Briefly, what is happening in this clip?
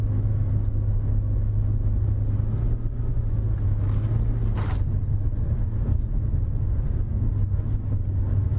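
Steady low drone of engine and road noise inside a moving car, picked up by a dashcam.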